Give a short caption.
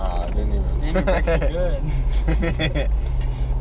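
Cabin noise of a moving 1994 Jeep Cherokee: a steady low drone of engine and road.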